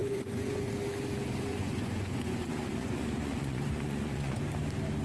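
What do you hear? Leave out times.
Heavy rain falling steadily, with the hum of vehicle engines, motorcycles riding through floodwater on the road.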